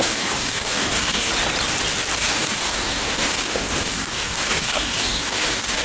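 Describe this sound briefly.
Outdoor bush ambience: a steady hiss with a few faint bird chirps and scattered small rustles and clicks, like an animal shifting in dry grass.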